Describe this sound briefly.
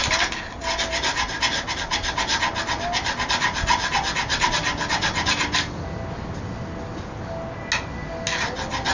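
Hand file rasping in quick back-and-forth strokes inside a Weber DCOE carburettor's throttle bore, filing the factory-secured, protruding threads of the butterfly screws flush with the throttle spindle so the screws can be unscrewed.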